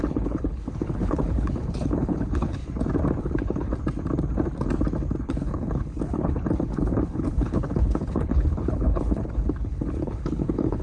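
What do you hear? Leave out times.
Wheeled trash can pulled over a thick gravel driveway: a steady, loud rattling rumble of its wheels on the stones, with footsteps crunching on the gravel.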